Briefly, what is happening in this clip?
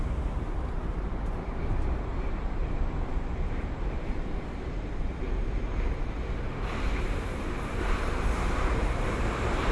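City road traffic.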